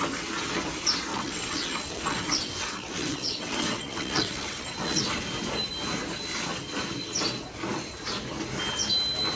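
Milk squirting in a steady rhythm into a steel bucket as a cow is milked by hand, with faint high chirps over it every second or so.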